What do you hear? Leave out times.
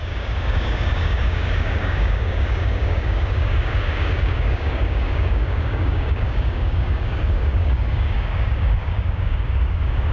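Airbus A300 freighter's twin turbofan engines running during a wet takeoff: a loud, steady deep rumble with an even rushing hiss over it, unchanged throughout.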